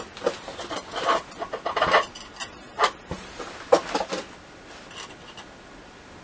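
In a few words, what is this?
wrench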